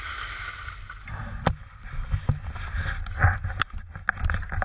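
Skis sliding over snow, a steady hiss that fades out about a second in as the skier stops. Then come irregular clicks, knocks and rubbing from the handheld camera pole being handled.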